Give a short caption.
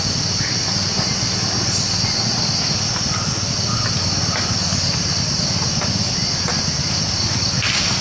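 Steady high-pitched chorus of insects, with scattered short chirps and clicks over it and a low hum underneath for much of the time.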